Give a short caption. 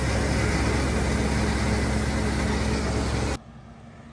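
Massey Ferguson 860 combine harvester running steadily while working.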